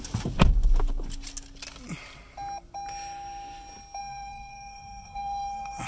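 A heavy thump about half a second in. Then the Toyota Avalon Hybrid's warning chime starts: one steady high tone that breaks off briefly about every second.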